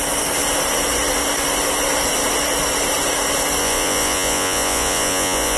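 Butane soldering iron hissing steadily as its hot tip heats a twisted copper wire splice, with a faint low hum under the hiss.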